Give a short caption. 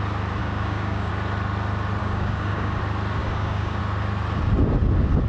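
Large diesel lorry engine idling steadily, a constant low hum.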